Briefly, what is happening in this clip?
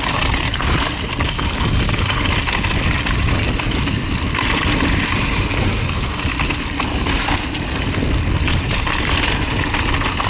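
Mountain bike descending a dirt and gravel trail at speed: tyres rolling and skittering over the loose surface with constant short rattles and clatter from the bike, under a steady rush of wind on the microphone.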